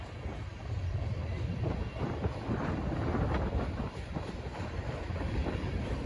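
Freight train of covered hopper cars rolling past: a steady low rumble of steel wheels on rail, with scattered clicks and knocks as the wheels cross rail joints.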